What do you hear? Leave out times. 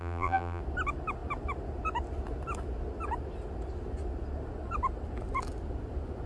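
Meerkats making short, high peeping calls, many scattered irregular peeps from the group, over a steady low rumble.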